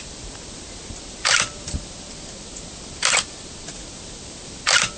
Recorded with Zoom H6 portable Recorder and native Shotgun Mic.